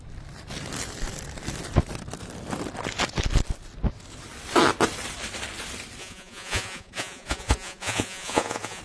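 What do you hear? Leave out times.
Inflated plastic air-cushion packing film crinkling and crackling as it is grabbed and handled. The crinkling is irregular.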